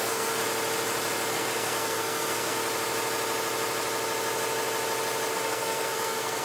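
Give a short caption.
Top-loading washing machine spinning hard with a steady motor whine.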